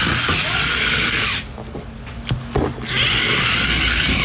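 Battery-powered toy tumbling tank running: its small electric motor and plastic gearbox give a steady grinding whirr. About a second and a half in the whirr drops away for roughly a second and a half, with a few sharp clicks, then resumes.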